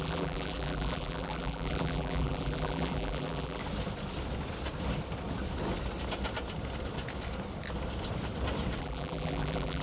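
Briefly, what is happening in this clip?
A vehicle driving on a rough rural road.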